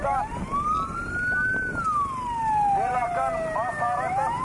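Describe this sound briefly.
Police wail siren.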